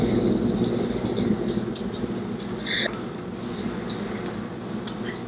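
A steady hum made of several even tones, starting at once and slowly fading, with scattered light clicks and a brief higher-pitched blip about two and a half seconds in.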